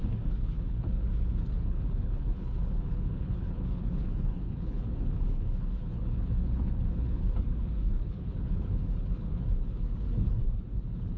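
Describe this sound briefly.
A car being driven: steady low rumble of the engine and tyres on the road.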